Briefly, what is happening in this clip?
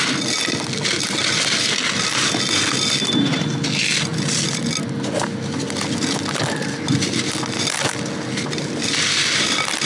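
Dry, grainy sand bars crumbled between the fingers: a steady gritty crunching with many small crackles as the sand pours into a clay pot.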